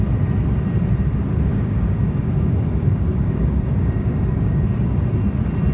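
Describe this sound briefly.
Embraer 170's twin GE CF34-8E turbofan engines heard from inside the cabin, spooling up to takeoff thrust.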